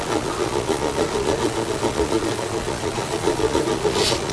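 Gauged nut file rubbing back and forth in a guitar nut's E-string slot in short, soft strokes, recutting a slot that was filled with superglue and nut dust because it had been cut too low and the string buzzed.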